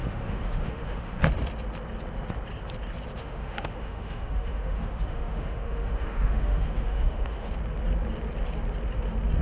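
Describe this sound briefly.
Low rumble of wind buffeting the microphone while the camera moves, with scattered sharp clicks.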